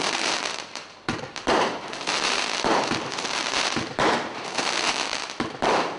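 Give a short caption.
Standard Fireworks Champagne Sparkle multi-shot cake firing.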